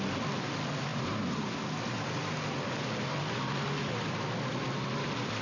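Jet ski engine running steadily, with its low engine note wavering slightly over a constant rushing noise.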